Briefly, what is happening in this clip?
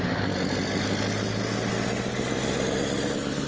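Scania V8 truck engine on open, straight exhaust pipes, pulling hard as the truck accelerates. Its pitch climbs and falls back with each gear change.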